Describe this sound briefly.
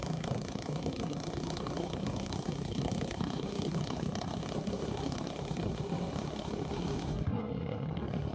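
Go-kart engine running at a fairly steady pitch.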